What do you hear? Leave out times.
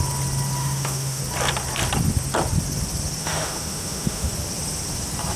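Outdoor waterside background.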